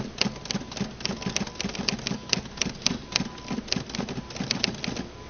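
Typewriter keys clacking in a quick, irregular run of strikes, several a second, stopping shortly before the end.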